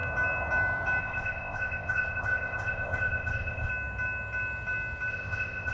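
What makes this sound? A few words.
train horn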